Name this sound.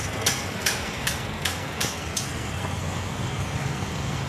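car engine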